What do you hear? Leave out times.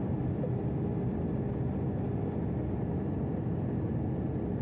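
Steady cabin noise inside an Airbus A321 airliner on its approach: a constant low rumble of engines and airflow with a faint steady hum running through it.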